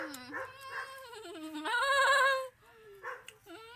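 A woman's voice drawn out in long, howl-like wailing notes that slide up and down in pitch, loudest in a wavering high note about one and a half seconds in that breaks off suddenly.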